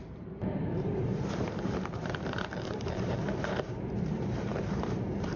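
Thin plastic carrier bag rustling and crinkling as hands untie and pull it open around a takeaway food container, starting about half a second in and running on steadily.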